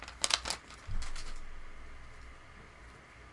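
Baseball trading cards being handled and flipped through: a few crisp snaps and slides of card stock, then a soft thump about a second in.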